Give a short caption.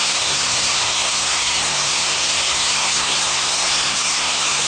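Steady rain: an even hiss of rainfall with scattered ticks of single drops.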